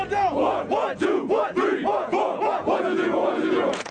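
A football team huddled together shouting and chanting, many loud male voices overlapping in a pregame battle cry.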